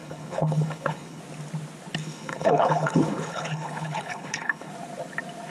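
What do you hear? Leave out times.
Muffled water gurgling and sloshing around a submerged camera, with scattered knocks and bumps.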